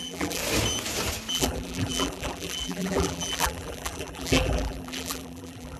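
Electric massage chair humming steadily, with a run of short high beeps about every two-thirds of a second during the first three seconds. Knocks and paper rustling come from the chair being handled, with a heavy thump about four and a half seconds in.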